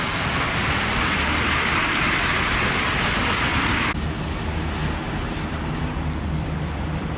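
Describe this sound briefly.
Road traffic on a wet, slushy road.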